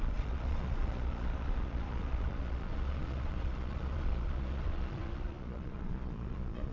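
Steady engine and road noise of a moving bus heard from inside its cabin, a loud low rumble with a slight drop in level near the end.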